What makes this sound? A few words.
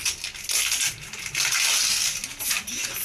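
plastic wrapping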